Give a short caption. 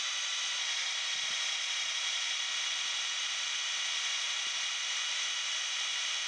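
Cordless drill running under load.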